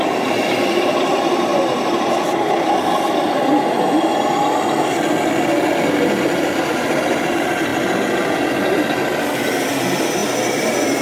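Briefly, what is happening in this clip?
Steady hall noise of radio-controlled model trucks running and people talking in the background.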